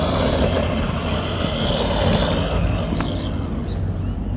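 DEERRC brushless RC car's electric motor whining as the car drives away over the asphalt. The whine wavers in pitch and fades out after about three and a half seconds.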